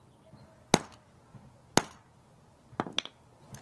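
A wooden-handled hammer striking a hammer-blow crimping tool, crimping a ring terminal onto heavy battery cable: sharp metal strikes about a second apart, coming closer together near the end.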